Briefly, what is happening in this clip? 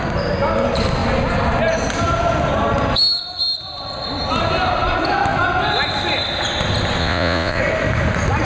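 Basketballs bouncing on a hardwood gym floor amid indistinct voices of players and onlookers, echoing in a large hall.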